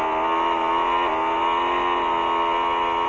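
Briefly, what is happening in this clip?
Toyan FS-L200A twin-cylinder four-stroke model engine running and being blipped on the throttle.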